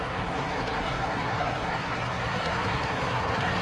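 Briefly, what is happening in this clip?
Farmall Super C tractor's four-cylinder engine running steadily under load while it drags a blade through loose tilled dirt.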